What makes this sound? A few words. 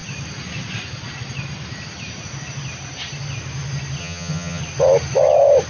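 dove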